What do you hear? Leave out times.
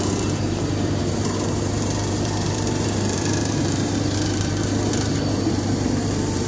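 Laser cutter running while it cuts a sheet of foam: a steady mechanical hum and whir from the machine, unchanging throughout.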